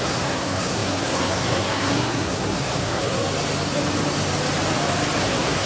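Rotary milking parlour machinery running: a low steady hum under an even hiss, with no distinct knocks or changes.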